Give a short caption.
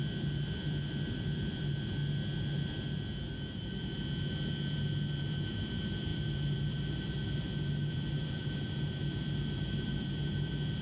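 Cabin noise of a Tupolev Tu-154M on approach, heard beside its rear-mounted Soloviev D-30KU-154 turbofans: a steady low drone with a high whine on top.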